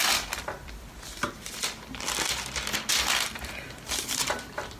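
Thin pages of a well-worn Bible being leafed through: about six separate page turns, each a short papery rustle.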